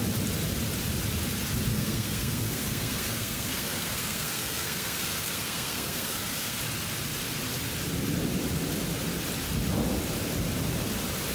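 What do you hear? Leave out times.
Near-continuous rolling thunder over the steady hiss of heavy rain.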